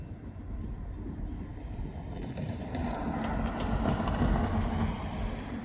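Escanaba & Lake Superior freight train rolling past, growing louder to a peak about four and a half seconds in and then easing off, with a low steady engine tone and a run of rapid clicks near the loudest part.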